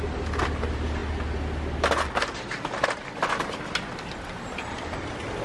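A steady low rumble that stops about two seconds in, then a scatter of clicks and knocks from a plastic shopping basket's handles and a supermarket's push-bar entrance door as someone walks in.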